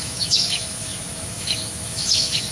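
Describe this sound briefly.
Night outdoor ambience: insects trilling steadily at a high pitch, with many short chirps scattered throughout.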